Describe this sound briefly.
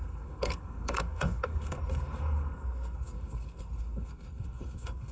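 Screwdriver working T15 Torx screws out of a car's dashboard head-unit mounting: faint, scattered metal clicks and ticks.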